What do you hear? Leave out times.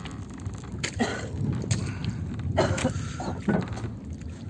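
Water sloshing and lapping around a jukung outrigger fishing boat over a low steady rumble, with scattered light knocks.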